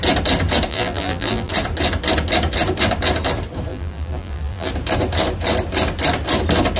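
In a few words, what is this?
ratchet wrench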